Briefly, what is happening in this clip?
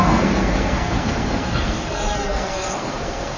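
Outdoor background.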